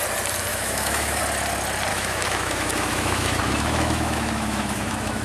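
Porsche 944's four-cylinder engine running at low revs, a steady low hum whose pitch shifts slightly about three seconds in.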